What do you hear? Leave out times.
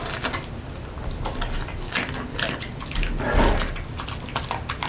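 A German Shepherd-type dog chewing, licking and gnawing a piece of raw chicken, with irregular sharp clicks and smacks of teeth and tongue.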